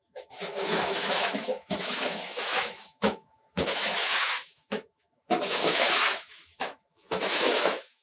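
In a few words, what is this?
debris scraping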